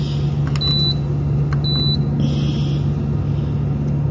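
Two short high beeps from a hotel-room air conditioner's control panel as its temperature-down button is pressed twice, lowering the setting in cool mode; each beep follows a light click of the button. A steady low hum runs underneath.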